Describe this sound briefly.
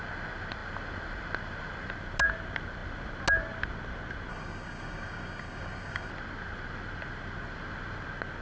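Shallow monsoon stream rushing over rocks as a steady hiss of water.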